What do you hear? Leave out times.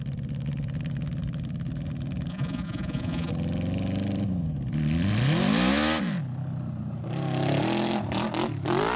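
Home-built quad bike's Yamaha YZF1000R Thunderace inline-four engine revving up and dropping back again and again through the gears as it rides across dirt.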